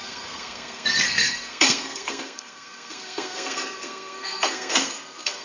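Crisp puffed rice cakes handled and knocked together, giving a few sharp clicks and short crackly rustles, over a faint steady machine hum.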